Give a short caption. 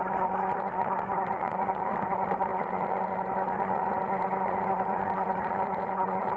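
Small DC gear motors of a toy robot car running.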